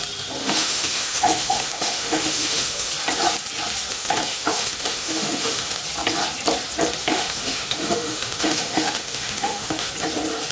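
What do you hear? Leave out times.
Potato chunks sizzling in hot mustard oil in a non-stick kadai, the sizzle starting suddenly as they go in. Throughout, a wooden spatula stirs them with repeated scrapes and taps against the pan.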